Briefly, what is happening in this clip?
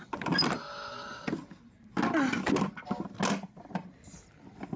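Little Tikes plastic toy cars pushed by hand along a hard plastic raceway, clattering, with scattered knocks and a few short spells of fast rattling.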